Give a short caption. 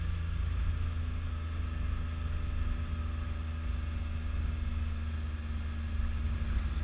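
Can-Am Spyder F3-S's Rotax 1330 inline-three engine running while the bike rolls along slowly with wind noise on the microphone.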